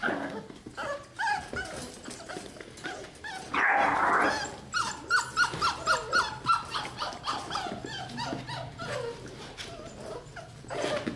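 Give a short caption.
Young pit bull puppies crying and whining in many short, high calls.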